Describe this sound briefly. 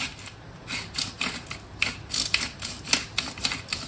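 A series of light knocks and clinks of kitchen handling.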